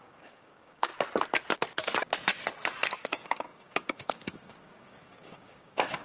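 A hatchet strikes firewood once with a sharp crack. About a second later comes a quick run of sharp hatchet chops and taps, roughly eight a second, as kindling is split on a rock. Another single sharp strike follows near the end.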